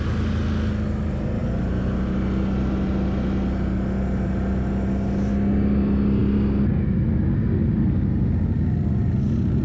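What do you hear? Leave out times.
ATV engine running loud and steady.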